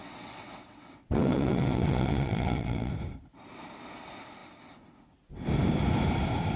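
A woman's deep yoga breathing: two long, audible exhales about four seconds apart, each starting suddenly and fading away, with quieter breathing between them.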